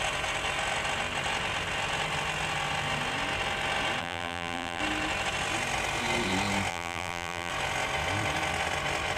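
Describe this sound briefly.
Dirt bike engines revving on a motocross track, their pitch rising and falling several times over a steady engine drone.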